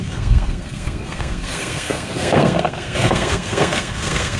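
Black plastic garbage bag rustling and crinkling as it is handled, in irregular bursts with the loudest about two and a half seconds in, over a steady wind-like hiss.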